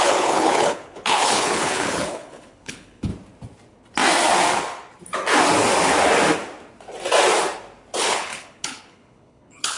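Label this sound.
stretch film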